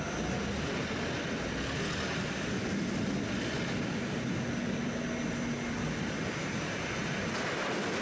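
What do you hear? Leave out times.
Apple-processing machinery running: a continuous mechanical din with steady hums that start and stop and a few sharp metallic clacks and squeals.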